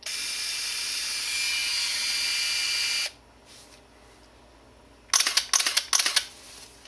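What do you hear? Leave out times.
Contax N1 35mm autofocus SLR being fired: six short bursts of sharp shutter-and-mirror clicks, two to five in quick succession each time.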